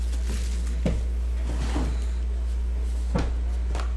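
Handling of a trading-card box: a cardboard outer box slid off a metal tin and the tin set on the table, giving two dull knocks about a second in and again past three seconds, with rustles between. A steady low hum runs underneath.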